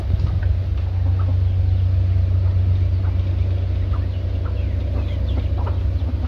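Young roosters clucking, with many short, scattered calls that fall in pitch, over a steady low hum.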